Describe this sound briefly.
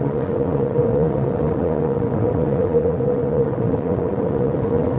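Pilatus Railway electric cogwheel railcar running on the rack line.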